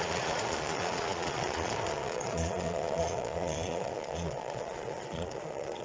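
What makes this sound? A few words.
model train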